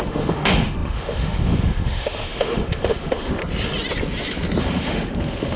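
Baitcasting fishing reel working as a hooked fish pulls on the bent rod, a mechanical ratcheting sound over a steady low rumble.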